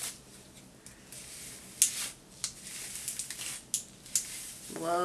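Unbrush detangling brush dragged through wet, conditioner-coated hair: a run of short, irregular swishing strokes. About four and a half seconds in, a woman's voice holds a steady wordless tone for under a second.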